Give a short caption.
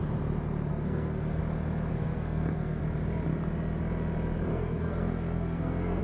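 Motorcycle engine running under way on a trail ride.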